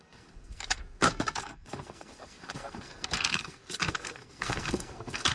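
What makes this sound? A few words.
gear handling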